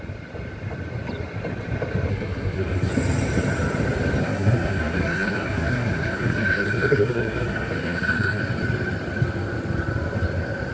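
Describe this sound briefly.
Renfe Media Distancia passenger train pulling into the platform and braking.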